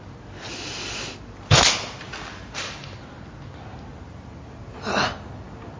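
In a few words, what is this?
blow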